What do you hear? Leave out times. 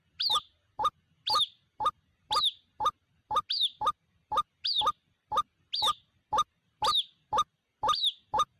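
White-breasted waterhen calls repeated over and over in an even rhythm.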